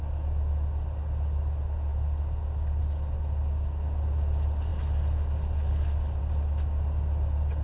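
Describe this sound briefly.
Steady low rumble of an idling truck engine, with a couple of brief faint crackles late on.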